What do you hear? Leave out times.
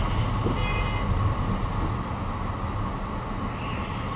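A car driving in traffic, heard from inside the cabin: a steady low rumble of engine and road noise.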